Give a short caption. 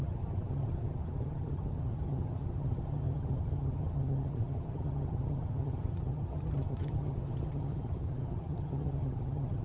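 Steady low rumble of a car driving through a road tunnel, heard from inside the cabin: road and tyre noise with the engine underneath.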